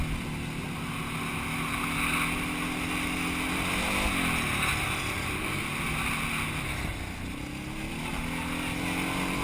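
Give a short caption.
Quad bike (ATV) engine revving up and down as it rides a rough dirt trail, its pitch rising and falling again and again, with wind noise on the microphone and a few sharp knocks from the bumps.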